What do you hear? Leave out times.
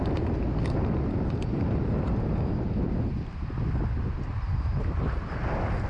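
Wind buffeting the microphone in a loud, uneven rumble, with light crinkles and ticks from a plastic bait bag being handled.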